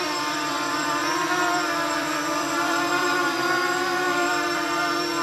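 Flying 3D X6 quadcopter on 5040 propellers hovering: its motors and props give a steady whine whose pitch wavers slightly.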